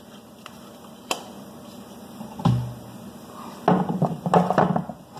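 Handling sounds of an olive oil bottle being capped and moved about: a light click, a dull thud about two and a half seconds in, then a quick run of loud, sharp knocks around four seconds in.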